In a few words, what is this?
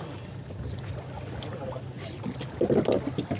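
boat engine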